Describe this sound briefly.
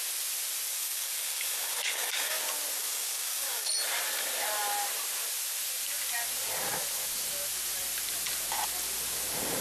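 Scattered light clicks of tweezers handling fine copper coil wire.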